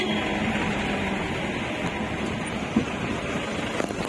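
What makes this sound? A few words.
car horn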